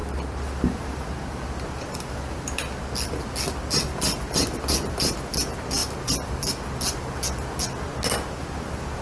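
Small metallic clicks, about three a second for several seconds, as a hex key backs out the set screw and the canister of the hydraulic return filter is loosened, with one sharper clink near the end. A steady low hum sits underneath.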